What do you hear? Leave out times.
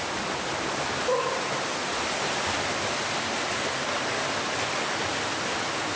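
Steady rush of a waterfall pouring into a pool, with a few short distant shouts from swimmers.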